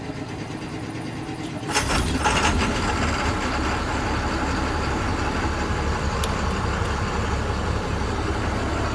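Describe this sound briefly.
Diesel engine of a 2008 IC FE school bus being started.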